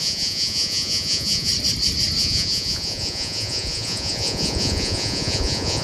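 Insects chirping in a steady, high, rapidly pulsing chorus.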